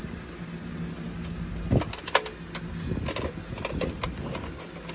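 Clicks and knocks of a VCR circuit board and its plastic chassis being handled and pried, the loudest a sharp knock about two seconds in, over a low steady hum that fades out shortly after.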